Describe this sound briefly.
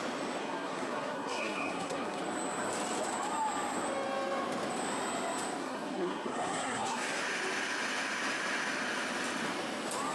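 Car assembly-line machinery noise: a steady mechanical din with short high-pitched whines coming and going and occasional knocks, with faint voices.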